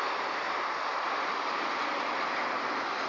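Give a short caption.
Steady rushing noise of motorway traffic, an even roar with no distinct events.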